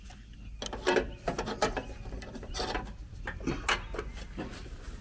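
Irregular metallic clicks and clinks of hand pliers working at the clips that hold a riding lawnmower's cutting deck, the loudest about a second in.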